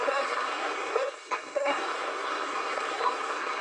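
Cobra CB radio's speaker hissing with static while its weather-band channels are stepped through: no station is received on these channels. The hiss dips briefly about one and a half seconds in, and a few short tones sound during it.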